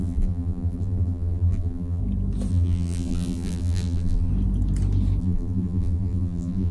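Kittens tussling on a blanket in a plastic basket: soft rustling of fur and fabric with a few small clicks, over a steady low hum.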